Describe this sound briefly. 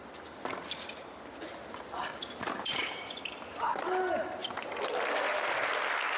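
Tennis rally on a hard court.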